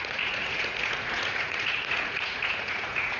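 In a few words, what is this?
applause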